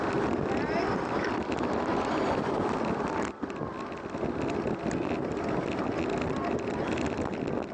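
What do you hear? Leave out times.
Steady wind and road noise on the microphone of a camera mounted on a moving bicycle, with car traffic around it and a few sharp clicks or knocks.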